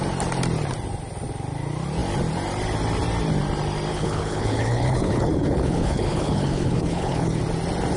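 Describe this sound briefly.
A motor vehicle's engine running.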